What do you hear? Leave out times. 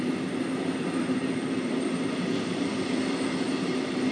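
Steady running noise of a block-braked Halberstädter compartment coach heard from inside the compartment: a continuous rumble of wheels on rail with a low hum.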